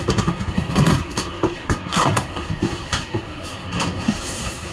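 A taped cardboard box being opened by hand: the tape slit and the flaps pulled open in a run of scrapes, crackles and rustles, loudest about two seconds in.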